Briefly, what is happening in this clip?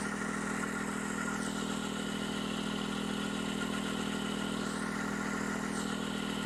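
Mini excavator engine running steadily while an electric winch mounted on it is tested, pulling its cable in against a branch under load.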